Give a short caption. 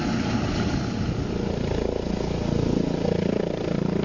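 Eurocopter EC155B helicopter running loud and steady.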